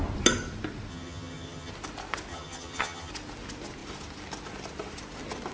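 Screwdriver driving a screw through the coffee grinder's metal mounting flange into a wooden backboard: a sharp click about half a second in, then a run of light, irregular ticks.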